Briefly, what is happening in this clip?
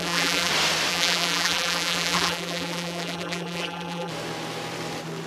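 Yakisoba noodles sizzling on a flat iron teppan griddle while metal spatulas scrape and click against the griddle.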